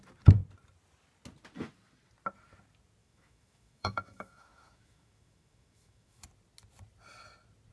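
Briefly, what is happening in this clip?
Chisel cutting a mortise in a hardwood leg blank: a dozen or so irregular sharp knocks and scrapes with quiet gaps between them.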